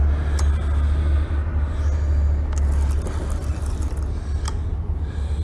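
Spinning reel being cranked steadily to bring in a hooked catfish, with a scratchy, scraping sound and a few sharp clicks over a steady low rumble.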